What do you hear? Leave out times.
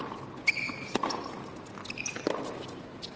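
A long tennis rally on a hard court.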